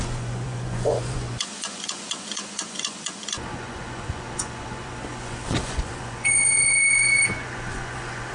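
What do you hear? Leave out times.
Frigidaire Gallery Series wall oven's control panel beeping: a few short beeps, a quick run of clicks.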